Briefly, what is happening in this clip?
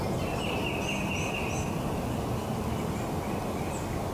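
Woodland ambience.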